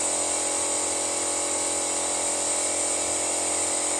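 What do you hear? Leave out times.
Steady, high-pitched whine of an engine-flush machine's pump circulating cleaning fluid through a canister and hoses into the engine, unchanging throughout.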